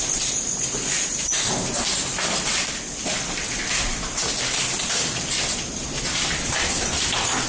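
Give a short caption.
Handling and footstep noise from people moving through an empty building: scattered light clicks and knocks.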